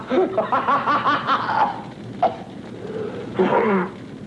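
A person laughing in quick repeated pulses, with a second falling burst of laughter about three and a half seconds in, fading out near the end.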